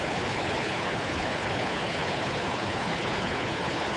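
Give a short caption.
Steady, even rush of ocean surf, with no single wave crash standing out.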